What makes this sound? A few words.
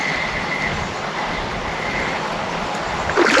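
water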